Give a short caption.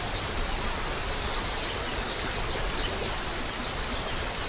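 Creek water running steadily, with small birds chirping and twittering throughout.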